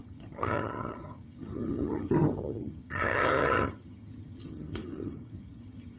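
A man breathing hard through nose and mouth, in several noisy puffs and snorts, the longest about two and a half seconds in. There is a dull thump about two seconds in, over a faint steady hum.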